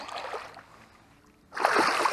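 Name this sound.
fish splashing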